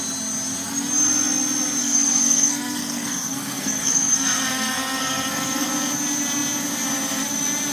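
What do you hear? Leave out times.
Electric multicopter motors and propellers on a 6S battery running hard, blowing air down into burning charcoal to fan it. A steady high whine whose pitch sways.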